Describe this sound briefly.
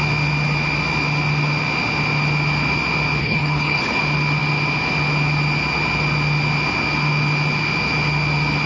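Cabin noise of a Tupolev Tu-134B-3 in flight: its two rear-mounted Soloviev D-30 turbofans run steadily, with a constant high whine over a rushing noise and a low hum that throbs at a regular pace.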